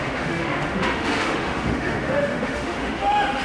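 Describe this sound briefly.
Ice hockey game sounds in an arena: indistinct voices calling out throughout, broken by several sharp knocks and thuds of pucks and sticks against the boards and glass.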